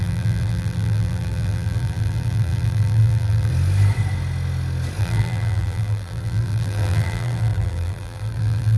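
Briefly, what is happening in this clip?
Volkswagen 1.5 TSI EA211 four-cylinder turbo petrol engine starting on its first run after a swap to APR ignition coils and new spark plugs. Two faint clicks come first.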